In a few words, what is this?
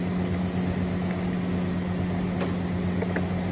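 machine hum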